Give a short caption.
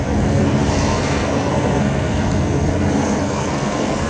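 Hovercraft's engines and twin ducted propellers running at speed, a steady drone with a rushing hiss, growing louder as the craft approaches.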